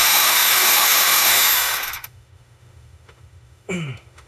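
Cordless power tool running steadily, driving out a 10 mm thermostat housing bolt, then cutting off abruptly about two seconds in. Two brief short sounds follow near the end.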